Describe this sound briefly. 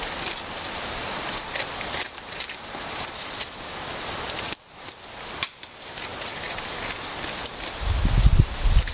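A goat cropping grass close to the microphone: continuous crackling and rustling of dry grass being torn and chewed, over a steady high hiss.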